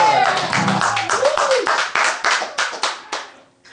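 A few people clapping unevenly, with a man screaming and whooping near the start over the last ring of an acoustic guitar chord; the claps thin out and stop shortly before the end.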